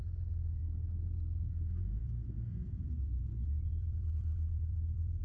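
Jeep engine running at low revs while rock crawling, a steady low rumble whose pitch shifts slightly a couple of times.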